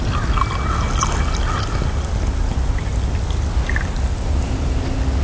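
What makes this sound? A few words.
bird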